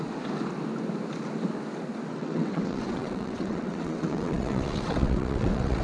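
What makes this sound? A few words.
wind and water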